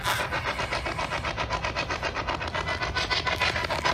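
Spirit box sweeping through radio frequencies, giving a rapid, even chopping of static, about eight pulses a second.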